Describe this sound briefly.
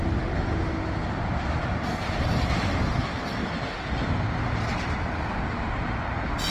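Double-stack container cars of a Union Pacific freight train rolling past with a steady rumble of wheels on rail.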